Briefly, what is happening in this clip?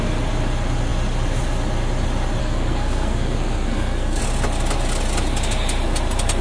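Semi-truck diesel engine idling steadily, heard from inside the cab.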